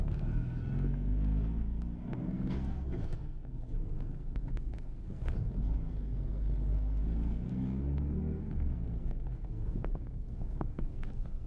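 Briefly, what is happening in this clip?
Mazda RX-7 FD3S twin-turbo 13B rotary engine running, heard from inside the cabin: a steady idle.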